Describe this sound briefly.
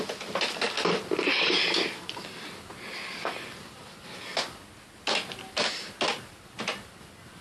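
Computer keyboard keys tapped in irregular single strokes and short clusters, with pauses between them.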